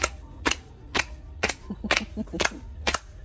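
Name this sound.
hand claps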